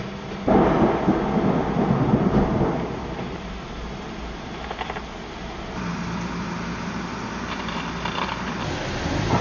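Thunder from a nearby lightning strike breaks in suddenly about half a second in and rumbles for about two seconds, with a second rumble swelling near the end, over steady heavy rain. Heard from inside a car.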